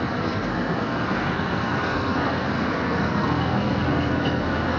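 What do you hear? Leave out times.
Steady street noise with a low engine hum throughout, and a few faint short high chirps over it.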